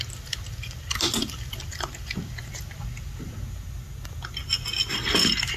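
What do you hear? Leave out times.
A Maine Coon cat eating from a stainless steel bowl.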